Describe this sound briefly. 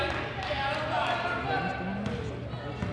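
Basketball game sounds on a hardwood gym floor: a ball bouncing repeatedly as it is dribbled, a few brief high squeaks, and players and spectators talking and calling out, all over a steady low hum in a large echoing gym.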